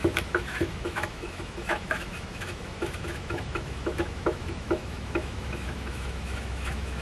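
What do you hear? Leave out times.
Small plastic squeegee working wet protective film onto a plastic fog light lens.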